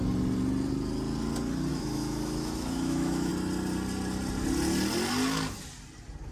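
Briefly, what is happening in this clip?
Twin-turbo Camaro V8 accelerating at full throttle, heard from inside the car, its engine note climbing and shifting as it pulls.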